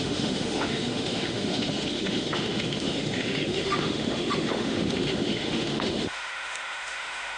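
Sucuk frying in oil in a pan, a sizzle with scattered small crackles and a few sharper pops over a steady low rush. About two-thirds of the way through, the low rush cuts off abruptly and only a fainter hiss remains.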